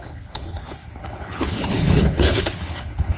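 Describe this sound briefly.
Cardboard box being handled and its lid opened: faint scraping and rustling of cardboard with a few light knocks.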